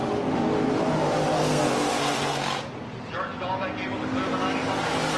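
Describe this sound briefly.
Pack of stock car engines running hard around an oval track, loud and continuous, their pitch rising and falling as the cars pass through the turns.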